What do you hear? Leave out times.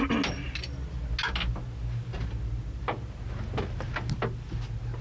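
Scattered sharp clicks and a brief jangle.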